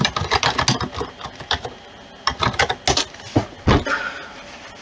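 Typing on a computer keyboard: a quick run of key clicks, a short pause of about half a second, then more keystrokes ending in one louder key press just before four seconds in.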